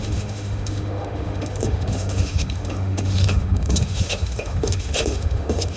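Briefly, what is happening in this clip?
Scattered light clinks and knocks of a charcoal barbecue being worked, as the coals are knocked down with a stick and the grill readied, over a low steady hum.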